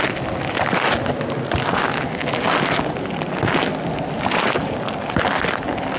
Soundscapes > Nature
Pasos Gravilla / Footsteps Gravel
Footsteps on gravel, walking near the beach Mirasol, Chile Recorded with: Tascam DR100 MK-II , Sound Devices 302 Mixer, Sennheiser MKH 416
footsteps, chile, walking